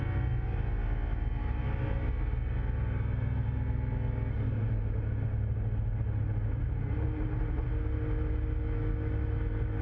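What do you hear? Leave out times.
Nissan Skyline GT-R (KPGC10) S20 twin-cam straight-six heard from inside the cabin at racing speed, its pitch rising repeatedly as it pulls through the revs.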